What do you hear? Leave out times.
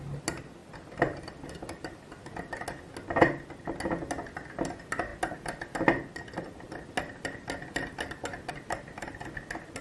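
A metal teaspoon stirring salt into water in a drinking glass, clicking rapidly against the glass with a ringing tone as the salt dissolves.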